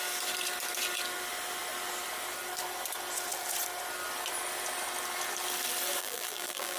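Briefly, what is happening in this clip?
Hot oil in a wok sizzling faintly with many small crackles as puffed crisps fry, over a faint steady hum.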